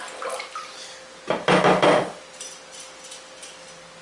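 Wire balloon whisk working a bucket of wood-ash and terracotta glaze slurry, quiet at first. About one and a half seconds in it clatters against the bucket in a quick run of four or so sharp knocks, followed by a few faint ticks.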